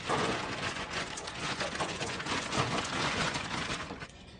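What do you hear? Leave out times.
A few short bursts of aerosol cooking spray onto a foil-lined sheet pan.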